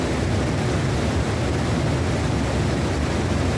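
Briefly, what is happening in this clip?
Steady rush of a fast-flowing trout river, an even wash of water noise that holds unchanged throughout.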